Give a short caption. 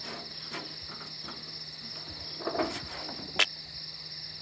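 Crickets chirping steadily at night over a low steady hum, broken by a few short sudden noises.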